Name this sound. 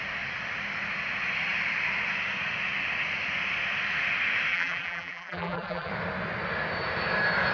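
jet airliner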